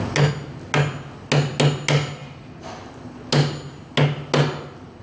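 Steel claw hammer striking a spring-steel hammer-on beam clamp, driving its steel tangs to bite into the edge of a beam flange. Eight sharp metallic strikes, each with a brief ring: five in quick succession, a pause of over a second, then three more.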